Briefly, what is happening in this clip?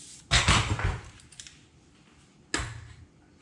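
Handling noises as rifle parts and a small hand tool are worked at a bench gun vise.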